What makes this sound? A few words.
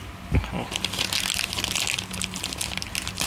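plastic packet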